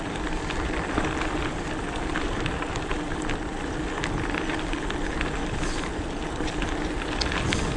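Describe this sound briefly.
Hardtail electric mountain bike riding a dirt forest trail: the tyres crackle and crunch over the ground and the bike rattles over bumps in a steady stream of small clicks, with a steady hum underneath from the e-bike's motor.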